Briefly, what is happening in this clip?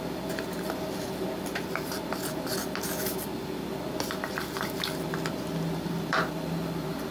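Wooden ice-cream stick stirring and scraping in a small bowl with a little liquid, a series of light scratches and ticks.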